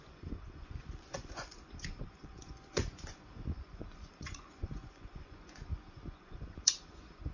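Close-miked chewing of fried catfish and shell-on fried shrimp: soft, wet chewing throughout. A handful of sharp clicks, about four or five spread through, come from a metal fork on the plate.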